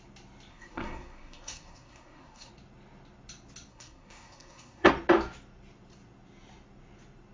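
Porcelain tableware clinking on a table: a light clink about half a second in, then two sharp clacks close together about four and a half seconds in, with faint taps in between.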